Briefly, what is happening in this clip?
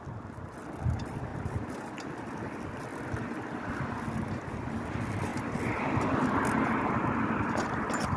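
Bicycle ridden along a concrete sidewalk: a steady rush of wind and tyre noise, broken by frequent small knocks and rattles.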